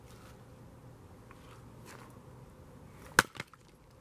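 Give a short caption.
Hatchet chopping wood on a chopping block.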